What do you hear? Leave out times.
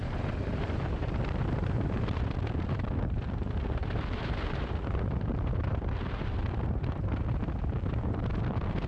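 Wind buffeting the microphone over a Kawasaki Versys 650's parallel-twin engine running at riding speed on a gravel trail.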